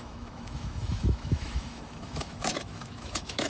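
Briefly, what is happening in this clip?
Packing tape on a cardboard shipping box being slit with a small blade and the flaps pulled open: a series of short scraping rips and sharp clicks.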